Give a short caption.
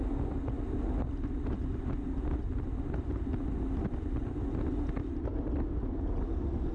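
Wind rushing over the microphone of a camera on a racing road bicycle moving at race speed, a continuous loud rush with a steady low hum underneath.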